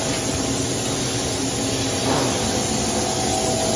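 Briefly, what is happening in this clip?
Plastic straw extrusion machine running: a steady mechanical hum and whirr from the extruder's geared drive motor. A faint steady whine comes and goes, and a couple of sharp knocks stand out.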